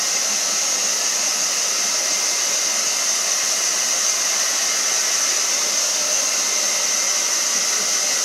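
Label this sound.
hair dryer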